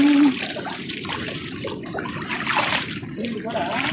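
Shallow seawater splashing and sloshing around feet wading through it: a continuous rush of small splashes.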